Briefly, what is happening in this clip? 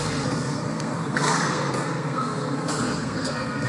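Badminton rally.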